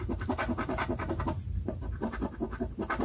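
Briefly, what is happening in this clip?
Scratch-off lottery ticket having its silver coating scraped away in rapid scratching strokes. The strokes come in four runs with brief pauses between them.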